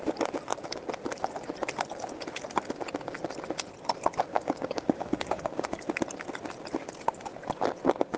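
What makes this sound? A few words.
chewing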